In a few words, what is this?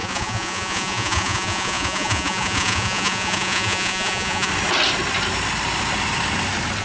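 tractor engine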